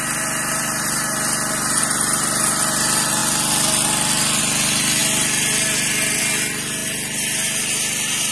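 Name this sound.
walking tractor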